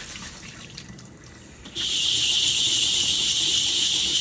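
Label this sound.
scrub pad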